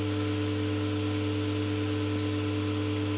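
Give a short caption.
Aquarium air pump humming steadily, with a faint hiss of air running to a sponge filter.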